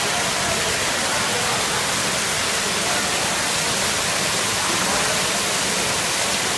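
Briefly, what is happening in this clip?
Lobby rock waterfall cascading over stones: a steady, unbroken rush of falling water.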